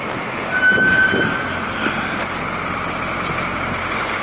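Cummins diesel engine of a 1946 Bickle-Seagrave tiller ladder fire truck idling steadily. About a second in, a single high ringing tone sounds and fades away over a second or so.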